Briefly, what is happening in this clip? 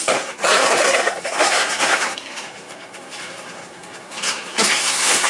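Plastic packaging and disposable plastic gloves crinkling and rustling while raw pork is handled in a plastic tray, with scattered sharp clicks and knocks on the countertop.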